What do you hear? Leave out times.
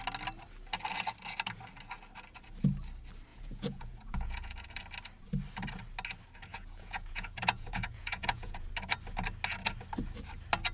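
Irregular small metallic clicks, ticks and clinks of hand assembly on an Atlas 10-inch lathe's cross-slide and cross-feed screw, as parts and hand tools are handled and set against the metal.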